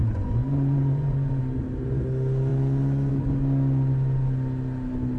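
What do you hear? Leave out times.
Kawasaki ZX-14R's inline-four engine with an Akrapovic exhaust running hard and steady.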